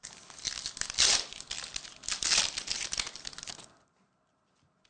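The foil wrapper of a trading card pack being torn open and crinkled for about four seconds, loudest about one and two and a half seconds in, then stopping.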